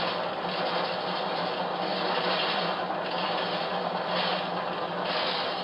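Recorded bus noise from onboard security-camera footage, played back through computer speakers: a steady noisy rumble of the moving bus with gentle swells, its top end cut off like low-quality recorded audio.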